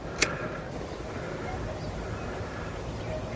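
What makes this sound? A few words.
lighter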